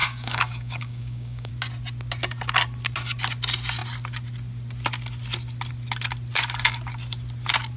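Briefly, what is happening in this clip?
Handling noise from a plastic pocket cassette radio and its packaging.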